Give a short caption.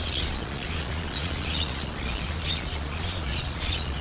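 Background birdsong: many small birds chirping and calling throughout, over a steady low hum.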